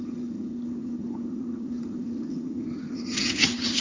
Sound effects > Objects / House appliances
Pages of bible sound
Recorded this in my own room because I couldn't find a satisfying sound of pages flipping.
flipping, pages, rustling